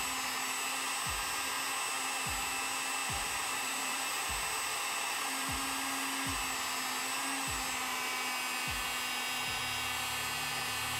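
Electric heat gun blowing steadily, a constant fan-and-air hiss, with soft low thumps about once a second beneath it.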